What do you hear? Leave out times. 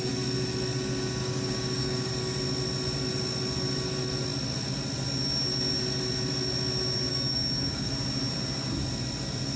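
1999 Haas VF-2 CNC vertical mill running a cut in metal.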